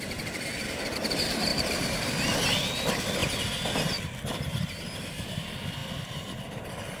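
Radio-controlled monster trucks racing on dirt, their electric motors and gears whining. The whine rises in pitch about two and a half seconds in as a truck accelerates, and again near the end.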